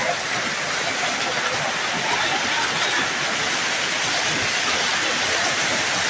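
Heavy storm rain with hail pouring down: a steady, dense hiss with no breaks.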